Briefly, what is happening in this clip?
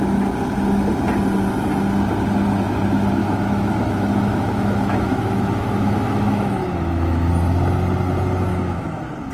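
CAT D6R XL bulldozer's diesel engine running hard as the dozer pushes dirt with its blade.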